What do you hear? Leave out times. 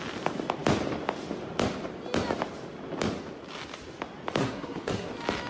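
Fireworks going off in quick succession: a dense run of bangs and crackles. Over them come many short, high calls that rise and fall, from people.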